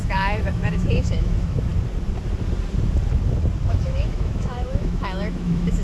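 Wind rumbling steadily on the microphone of a parasail's tow-bar camera. High-pitched voices of the riders call out briefly near the start and again about five seconds in.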